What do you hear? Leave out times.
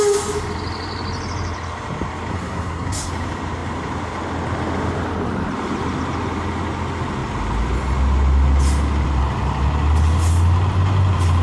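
Fire engine pumper responding.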